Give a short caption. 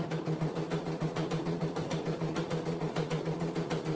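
CNY E900 computerised embroidery machine stitching a design: the needle bar runs at a fast, even rhythm over a steady motor hum.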